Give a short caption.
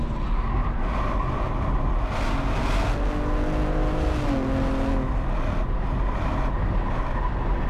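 A 2023 BMW M2's twin-turbo inline-six, heard from inside the cabin under hard track driving. The engine note climbs and falls repeatedly with acceleration, braking and gear changes, over a steady low rumble.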